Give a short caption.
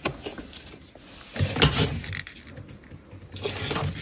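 Irregular clicks, scrapes and light rattles of hands working with cable, a cable tie and pliers in a cassette toilet's plastic service compartment while wiring up a power connection.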